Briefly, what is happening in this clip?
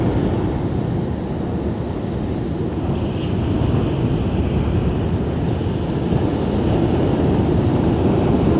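Steady rushing of ocean surf mixed with wind buffeting the microphone.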